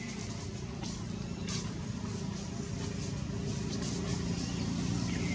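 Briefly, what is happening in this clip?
A motor vehicle engine running steadily, slowly getting louder, with a few faint high chirps over it.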